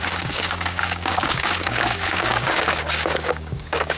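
Mesh keepnet rustling as it is shaken out over a plastic bucket, with bream flapping and slapping against the bucket: a dense run of crackles and taps that thins out about three and a half seconds in.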